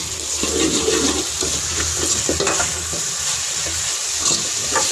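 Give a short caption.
Chopped onions, onion leeks and coriander leaves sizzling in hot oil, with a metal spoon stirring and scraping against the pot in many short strokes.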